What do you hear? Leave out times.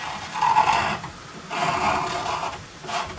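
Pen scratching across paper in four spells of drawing strokes, the last a run of quick short strokes, with a brief light knock between the first two.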